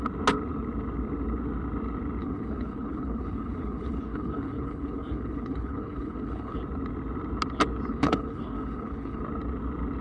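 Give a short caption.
Steady rumble and rush of riding noise, wind on the camera microphone and mountain-bike tyres rolling on a path.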